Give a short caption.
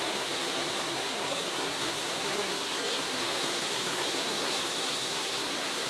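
Waterfall pouring down two broad rock steps: a steady, unbroken rush of falling water.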